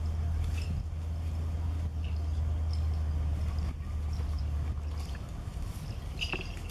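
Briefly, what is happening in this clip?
A steady low rumble, with sharp separate knocks from a wooden stick being driven into hard dirt to dig a hole.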